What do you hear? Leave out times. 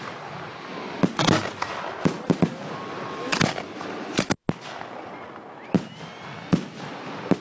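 Aerial firework shells bursting.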